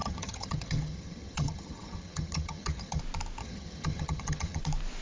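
Typing on a computer keyboard: a run of irregular key clicks with short pauses, a few strokes louder than the rest.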